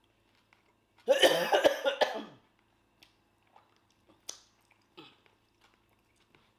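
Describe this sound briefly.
A woman coughing hard in a put-on coughing fit.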